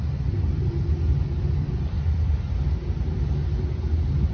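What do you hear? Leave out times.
A large motor yacht's engines running underway, heard from inside behind glass as a steady low rumble.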